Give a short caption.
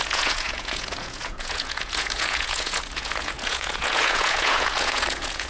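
Clear plastic overwrap on a bag of microwave popcorn being crinkled and pulled off by hand.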